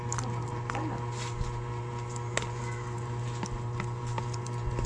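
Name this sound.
plastic scoop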